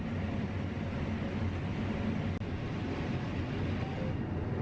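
John Deere S780 combine running while harvesting corn: a steady low engine drone under an even mechanical rush from the header and threshing machinery.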